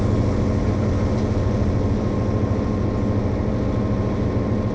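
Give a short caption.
HO scale model train running along the layout.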